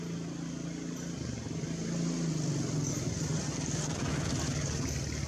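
A motor vehicle engine running close by, growing louder about one and a half seconds in.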